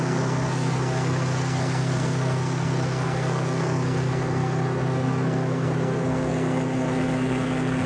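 Airboat's engine and large air propeller running at a steady cruising speed, a loud, even drone. Near the end the pitch shifts and then climbs as the speed changes.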